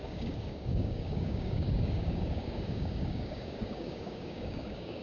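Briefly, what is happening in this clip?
Wind buffeting the camera's microphone, a gusty low rumble that rises and falls.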